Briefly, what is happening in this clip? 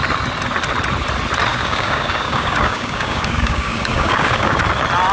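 Suzuki Gixxer SF 250's single-cylinder engine accelerating hard from a standstill through the gears.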